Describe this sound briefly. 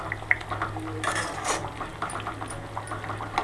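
A metal spoon stirring and clinking in a pan of kofta curry.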